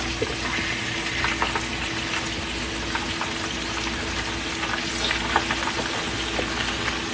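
Unbreaded chicken wings deep-frying in a pot of hot oil: a steady, fairly faint sizzle with scattered small crackles and a few sharper pops near the start.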